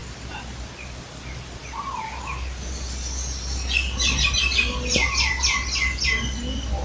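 A bird calling: a quick run of about eight to ten sharp, high, evenly repeated notes lasting about two and a half seconds, faint over a steady low hum.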